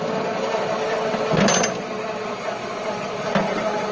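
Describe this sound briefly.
Battery-powered cart motor whining steadily as it rolls across a concrete floor.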